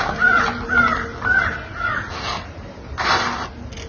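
Crow cawing, a quick series of short calls in the first two seconds, followed by a brief scraping noise about three seconds in.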